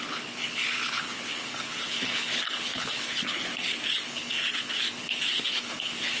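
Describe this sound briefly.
Carving knife making short, small cuts into the wet green sycamore wood of a belt cup.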